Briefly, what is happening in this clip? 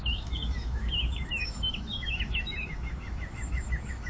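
Songbirds singing.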